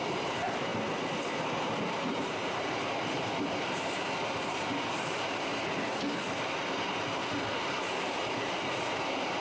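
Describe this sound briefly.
Economy-class passenger train running at speed through a station, heard from inside a coach: a steady, loud rumble and rattle of the wheels on the rails.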